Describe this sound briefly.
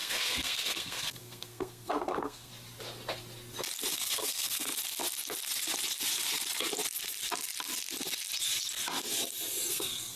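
Oil sizzling and crackling in a nonstick frying pan as abalone and king oyster mushroom slices fry in olive oil.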